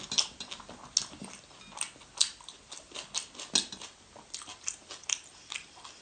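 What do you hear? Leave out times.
Close-miked chewing and biting of chole bhature, the fried bhatura bread and chickpea curry eaten by hand, with many irregular wet mouth clicks and smacks.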